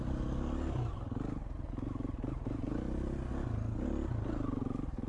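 Husqvarna FE 350 enduro motorcycle's four-stroke single-cylinder engine running under way, revving up and dropping back several times as the throttle is opened and closed.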